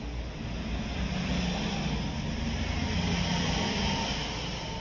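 A vehicle engine running, growing louder after about a second and easing off near the end.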